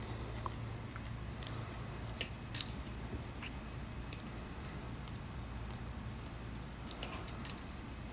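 Sparse small metallic clicks of pliers and paperclip-wire jump rings being picked up and worked, with sharp clicks about two and seven seconds in and a few fainter ones between.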